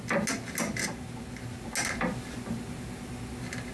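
Nylon cable ties being pulled tight around wiring: short ratcheting zips and clicks, three in the first second and another about two seconds in.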